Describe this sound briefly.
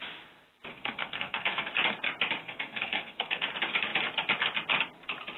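Typing on a computer keyboard: quick runs of key clicks with short pauses, faint and heard through a narrow-band web-conference audio feed.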